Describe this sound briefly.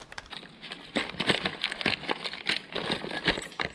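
Crinkling plastic lure packaging and small clicks and rattles of tackle handled over a plastic tackle box.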